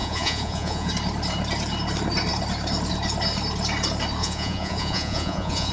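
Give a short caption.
Mahindra Novo tractor's diesel engine running steadily under light load while it pulls a mulch-film laying machine.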